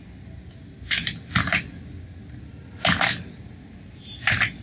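Computer keyboard keystrokes: a handful of separate clicks, some in quick pairs, with pauses between them.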